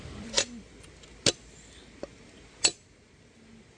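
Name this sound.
taps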